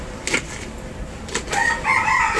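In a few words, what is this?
rooster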